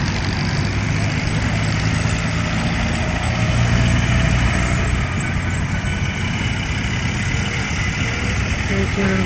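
Steady road-traffic noise: cars driving past and idling, with a low engine rumble and a murmur of voices in the background.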